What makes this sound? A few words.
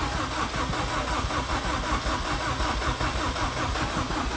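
car engine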